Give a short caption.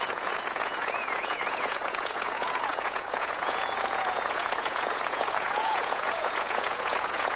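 Studio audience applauding, with a few scattered shouts.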